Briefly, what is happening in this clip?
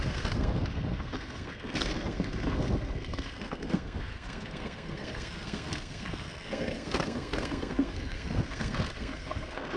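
Mountain bike with a suspension fork riding fast down a forest dirt trail: steady rumble of tyres on the dirt and wind buffeting the microphone, with scattered knocks and rattles from the bike over bumps.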